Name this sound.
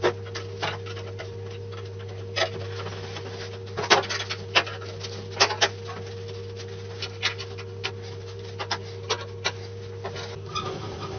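metal parts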